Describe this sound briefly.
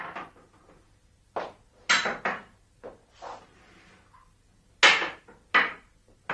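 Hard-soled footsteps on a floor, mixed with knocks of porcelain teacups and saucers being set down on a glass coffee table: separate sharp knocks in uneven groups.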